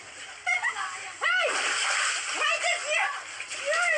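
Water splashing and sloshing in an inflatable kiddie pool as people thrash about in it, growing heavier from about one and a half seconds in. Short high-pitched vocal cries break out over the splashing.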